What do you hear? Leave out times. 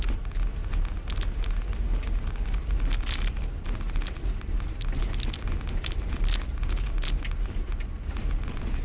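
A vehicle on the move, its running and road noise buried under heavy wind buffeting on the microphone, with frequent crackles throughout.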